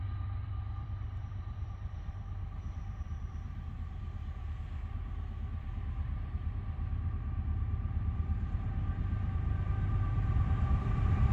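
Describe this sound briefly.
Approaching freight train led by a GE AC44C6M diesel-electric locomotive: a low rumble with a steady whine in it grows steadily louder as it nears.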